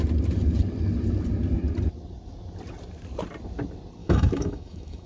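A steady low rumble that stops abruptly about two seconds in, then a single sharp knock on the aluminum boat a little past four seconds, the loudest sound, with a brief ringing tail.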